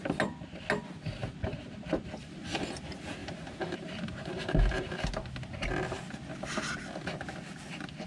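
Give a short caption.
Scattered small clicks, taps and knocks of a hand and tools against metal engine parts, with rubbing and scraping in between, and no steady rhythm.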